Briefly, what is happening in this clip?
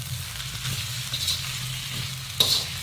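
Noodles and vegetables sizzling in a hot wok as dark sauce goes in.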